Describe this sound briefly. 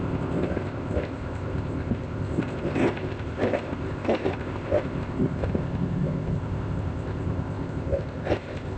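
Scooter riding along a rough village lane: its small engine runs steadily under road and wind noise.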